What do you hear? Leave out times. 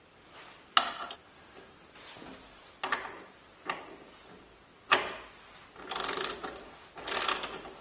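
Hand ratchet with a socket on an extension turning bolts into the rear suspension mounting.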